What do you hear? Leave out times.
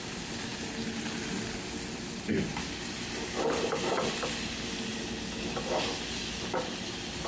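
Pork pieces searing in hot oil in a frying pan over a high gas flame, browning the outside. A steady frying hiss rises as the oil heats.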